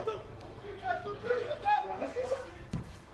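Indistinct voices calling out and talking across an open football pitch, with a dull thump a little after two and a half seconds in.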